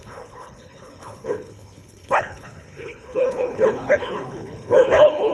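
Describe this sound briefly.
Animal calls. A few faint calls come first.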